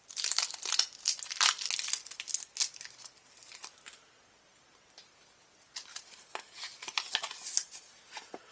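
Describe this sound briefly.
Clear plastic packaging and paper crinkling and tearing as a sleeve holding a folded instruction leaflet is opened and the leaflet is pulled out and unfolded.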